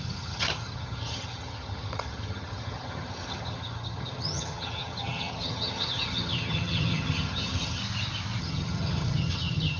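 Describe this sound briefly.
Small birds chirping in quick series over a low steady hum that swells and fades.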